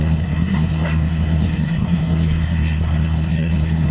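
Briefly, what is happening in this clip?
Mercury outboard motor running steadily at low speed, a constant low hum with no changes in pitch.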